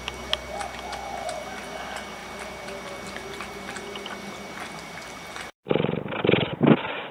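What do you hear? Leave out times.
Two cats eating wet food from a bowl: faint chewing and lapping clicks over a low steady hum.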